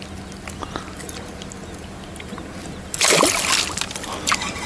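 A small perch flung off the lure lands in the lake with a short splash about three seconds in, after faint clicks of handling the rod and hook.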